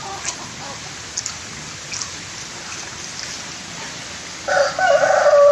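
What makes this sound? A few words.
rooster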